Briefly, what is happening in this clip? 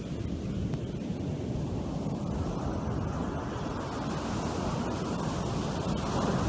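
Ocean surf breaking on a beach.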